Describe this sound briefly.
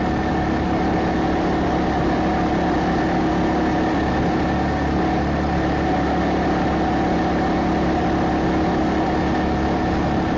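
Go-kart engine running hard at speed, heard close up from the kart.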